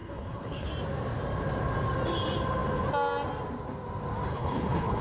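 Diesel locomotive approaching with a steady engine and wheel rumble, giving one short horn toot about two and a half seconds in.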